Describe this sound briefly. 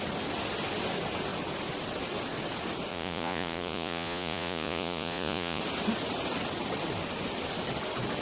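Steady rushing of a small waterfall and fast-flowing stream water, an even unbroken noise.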